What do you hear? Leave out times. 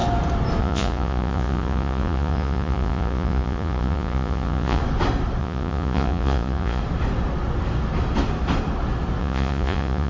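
Hanshin 5500-series electric train heard from inside the car: a steady running rumble with repeated clicks from the rails.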